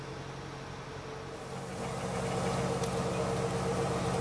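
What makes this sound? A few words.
crane engine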